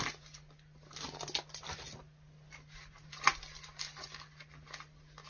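Clear plastic comic-book bags crinkling and rustling as the comics are handled and shuffled, in short irregular crackles with a sharper one about three and a half seconds in. A faint steady low hum runs underneath.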